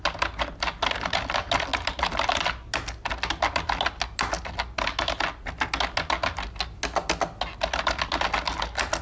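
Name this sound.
keyboard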